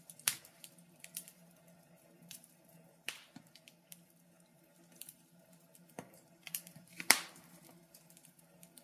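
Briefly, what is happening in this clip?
Burning logs in a fireplace crackling: irregular sharp pops and snaps, a few of them much louder, over a faint steady hum.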